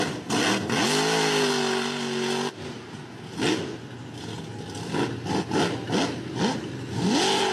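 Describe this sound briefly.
Mud truck's engine revving hard, its pitch climbing and dropping again and again, while the spinning tyres churn and throw mud.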